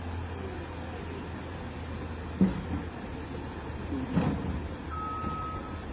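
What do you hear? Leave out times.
Caterpillar tracked excavator's diesel engine running steadily as the machine travels.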